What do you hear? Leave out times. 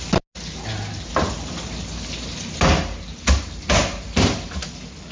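Chopped ginger sizzling in melted butter in a steel wok, a metal spatula scraping and clicking against the pan as it is stirred.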